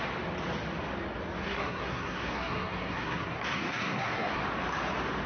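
Ice hockey play: skate blades scraping the ice in several short bursts, with a few sharp stick or puck knocks.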